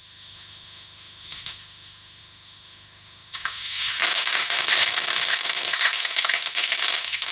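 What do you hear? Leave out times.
Mustard seeds and curry leaves frying in hot oil in an aluminium kadai for tempering.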